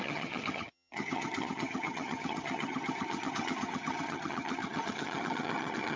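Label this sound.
engine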